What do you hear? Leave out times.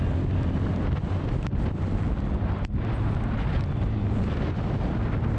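Quad bike (ATV) engine running under way, its pitch rising and falling with the throttle, with wind noise on the microphone.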